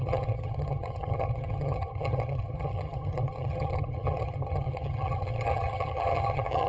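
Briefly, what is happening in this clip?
Steady wind and road noise on a bicycle-mounted camera while riding a road bike, a continuous low rumble with a few faint knocks.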